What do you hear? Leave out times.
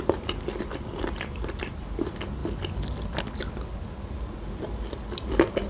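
Close-miked eating: biting into and chewing a slice of fresh peach, with wet mouth smacks and scattered sharp clicks throughout.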